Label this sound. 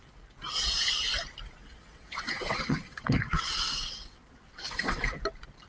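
underwater water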